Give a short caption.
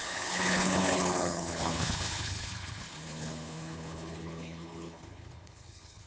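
Rally car engine accelerating hard past.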